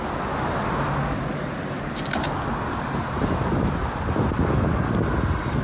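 Steady rumble of wind and road noise from riding a bicycle along a city street, with car traffic passing. A couple of sharp clicks about two seconds in.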